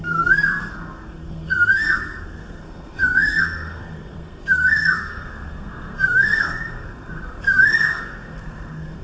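Common hawk-cuckoo calling 'akkoo' over and over. Each call is a short whistled note that steps up in pitch and then trails off, repeated six times about a second and a half apart.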